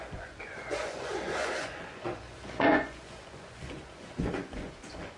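Clothes rustling and being handled as laundry is sorted out of a basket, with a few light knocks. A single short vocal exclamation cuts in near the middle and is the loudest sound.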